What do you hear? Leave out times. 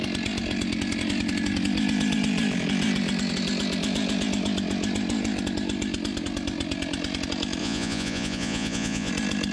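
Stihl MS 661 two-stroke chainsaw with a 1.5 m bar running at high revs and sawing through a bundle of firewood logs.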